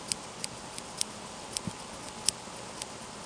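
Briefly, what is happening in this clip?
Cherry MX Black linear switch with a keycap, pressed repeatedly by hand.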